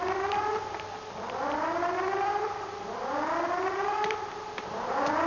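Whooping alarm siren: a rising tone that levels off, sounding again about every second and a half, about five times. It is the ship's general-quarters alarm calling the crew to their stations for launch.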